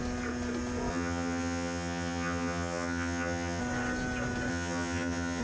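Two-stroke mountain snowmobile engine running at steady high revs under load, its pitch holding almost constant as the sled pushes through deep powder.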